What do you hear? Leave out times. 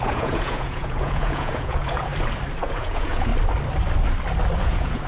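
Legs in rubber chest waders wading through shallow river water, a run of irregular splashing and sloshing steps.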